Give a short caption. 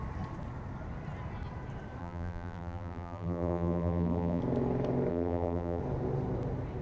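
City street traffic noise heard from a moving bicycle.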